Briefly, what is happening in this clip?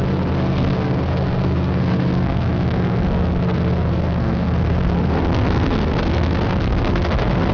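Cobra roadster's V8 engine running steadily at cruising speed, heard from the open cockpit.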